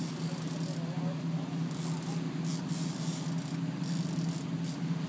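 Boat's engine running steadily at low speed, a constant drone, with brief hissing surges now and then.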